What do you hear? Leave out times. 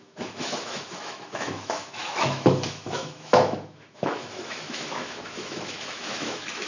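Cardboard box flaps being opened and plastic-wrapped parts handled and lifted out of the box: irregular rustling and crinkling, with a few sharper knocks.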